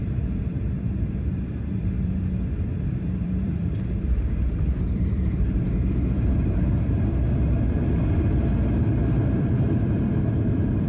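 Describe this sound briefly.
Boeing 737-800 cabin noise at a window seat beside the wing: a steady rumble of its CFM56-7B turbofan engines and the airflow, with a steady hum, on final approach.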